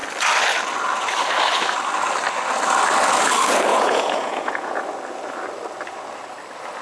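Longboard wheels rolling over rough asphalt, a steady grinding noise that builds up and is loudest just under three and a half seconds in, then fades away. A single sharp click at the very start.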